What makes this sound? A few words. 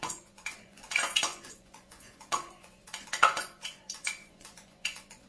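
kitchen utensils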